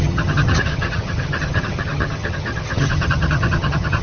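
A dog panting rapidly and evenly, tongue out, with a low rumbling noise under it for the first two seconds or so.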